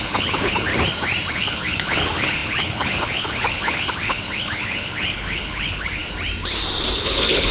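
A small night animal chirping steadily, about three short arched chirps a second. Shortly before the end this cuts off suddenly and gives way to a louder steady hiss with a low rumble.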